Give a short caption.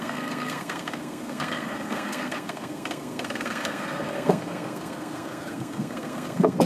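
Komatsu PC450 hydraulic excavator's diesel engine running steadily as the machine crawls onto a low-loader trailer.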